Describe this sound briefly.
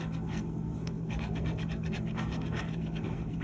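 Scratch-off lottery ticket being scraped with a handheld scratcher tool.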